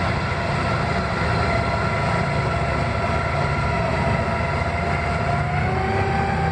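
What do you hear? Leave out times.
A boat's twin outboard motors running at low throttle as the boat turns in place under joystick control, with propeller wash churning.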